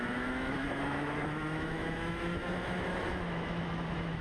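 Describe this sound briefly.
Racing kart's two-stroke engine heard from on board at race pace.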